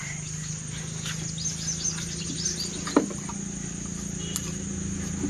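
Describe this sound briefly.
Plastic jar being handled and its screw cap put on.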